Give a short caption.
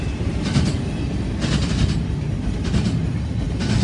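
Double-stack intermodal train's well cars rolling past with a steady rumble and regular clicking of wheels over the rail joints.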